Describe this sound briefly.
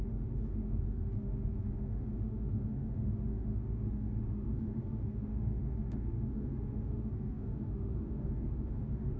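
Steady low rumble of a moving car, heard inside its cabin: road and engine noise while cruising, with a few faint clicks.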